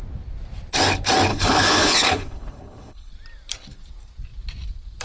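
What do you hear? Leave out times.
A power drill or driver run in two short blips.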